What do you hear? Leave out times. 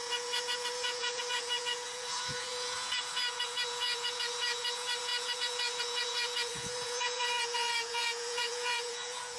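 Handheld electric engraving pen running with a steady whine while its bit scratches lines into dark stone in quick, rhythmic rasping strokes.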